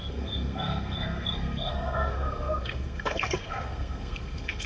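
Duckling on a fishing line peeping in a quick run of short calls, about three a second, then splashing at the water's surface about three seconds in and again near the end as it is jigged for snakehead.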